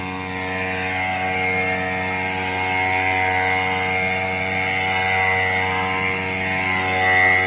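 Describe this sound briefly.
Small engine of a backpack power sprayer running steadily at constant speed while spraying, a steady hum with a higher, slightly wavering whine over it.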